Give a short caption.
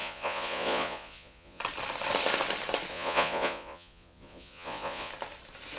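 Granular mineral substrate (Lechuza Pon) shifting and rattling in irregular bouts as an alocasia is worked out of it by hand.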